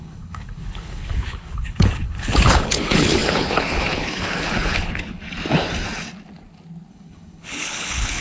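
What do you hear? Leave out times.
Water sloshing and lapping against a kayak hull.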